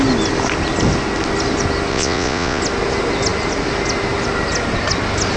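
Small birds chirping: short, high, falling notes a few times a second, over faint steady background noise and a low hum.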